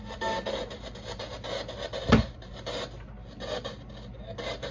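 Spirit box sweeping through radio stations: choppy, rasping static in short spurts with brief fragments of sound caught between them, and one sharp click about two and a half seconds in.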